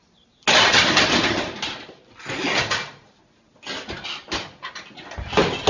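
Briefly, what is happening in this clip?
Loaded barbell tipping off one side of a gym rack, with weight plates clanging and the bench and a falling body thudding.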